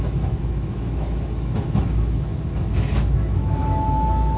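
Tokyu Setagaya Line 300-series tram running, a steady low rumble of wheels and traction motors. A brief hiss comes about three seconds in, and near the end a motor whine sets in and slowly rises in pitch as the car picks up speed.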